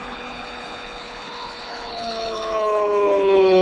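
A Spanish-language football commentator's drawn-out goal cry: the tail of one long held 'gol' fades in the first two seconds, then about two seconds in a second long sustained cry begins, growing louder as its pitch slides slowly down.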